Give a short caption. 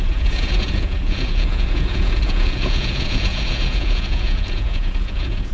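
Strong storm wind on the microphone, a heavy steady rumble, over choppy water splashing around a kayak.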